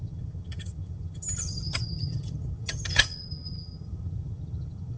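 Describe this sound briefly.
A small bird's high calls.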